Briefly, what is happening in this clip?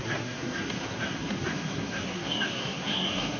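Woodland ambience.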